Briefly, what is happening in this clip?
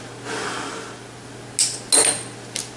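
Half a dozen sharp clicks and small taps of a hand-held lighter and tools being handled while the thread end is melted.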